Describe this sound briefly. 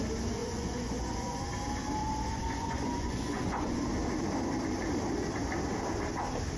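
Hiroden 3900-series tram pulling away and accelerating: its motors give a whine that rises slowly in pitch, with a few sharp wheel clacks over rail joints and a steady running rumble that fades a little as the tram draws away.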